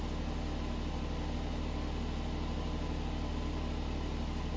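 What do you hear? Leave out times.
Steady low mechanical hum of a running motor or fan, several held tones with no change in pitch or level. A few faint, brief rustles of a hairbrush drawn through wet hair sit on top of it.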